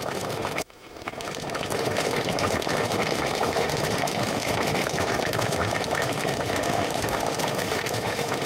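Pot of marqouq stew, dough sheets in a thick tomato broth, simmering: a faint, steady crackle of small bubbles popping. The sound drops out briefly about half a second in, then carries on.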